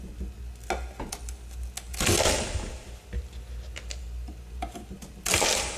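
A scraper drawn hard across thick freezer frost: two loud scraping strokes about three seconds apart, each about half a second long. Small ticks and crackles of loosened frost come between them.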